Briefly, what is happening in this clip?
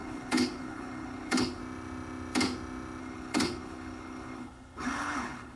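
Sony TC-WE435 double auto-reverse cassette deck's tape mechanism at power-up.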